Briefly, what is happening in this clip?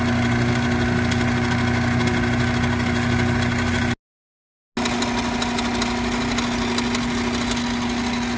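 Metal lathe running with a twist drill in the tailstock chuck boring an 8.5 mm hole into an aluminium bar: a steady motor hum with cutting noise over it. It is heard in two stretches that start and stop abruptly at edits, with dead silence before, between and after.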